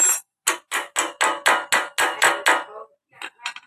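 Hammer tapping on metal: a quick run of about ten ringing strikes, roughly four a second, then two lighter taps near the end.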